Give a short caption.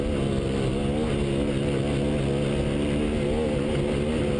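Yamaha Raptor 250 quad's single-cylinder four-stroke engine running under way, its revs rising and falling with the throttle.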